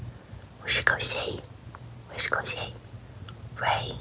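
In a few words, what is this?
whisper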